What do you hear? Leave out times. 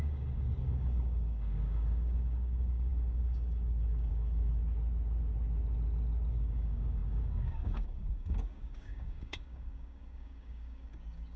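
The LS1 V8 in a BMW E36 runs loud at low revs, heard from inside the cabin.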